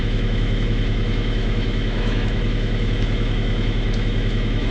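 Steady hum of a running motor, even in level and pitch throughout.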